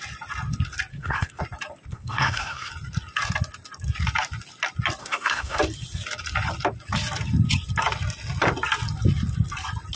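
Water splashing and dripping with irregular knocks, as a wet gill net is hauled by hand into a small fishing boat.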